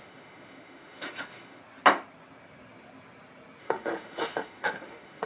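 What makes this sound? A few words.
pot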